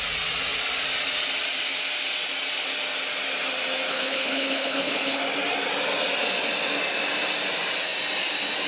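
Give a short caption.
Army Gazelle helicopter's turboshaft engine and rotor running on the ground with a high steady turbine whine that rises slightly in pitch.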